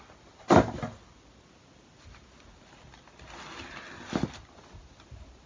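Cardboard shoe box and its packaging being handled: a sharp thump about half a second in, then rustling and a second, softer knock about four seconds in.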